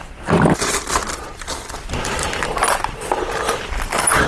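Handling noises: a knock about half a second in, then scattered small clicks and light rattles of objects being picked up and set down.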